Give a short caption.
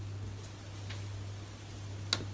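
Small plastic clicks and snaps of a SIM card being pressed out of its plastic carrier frame.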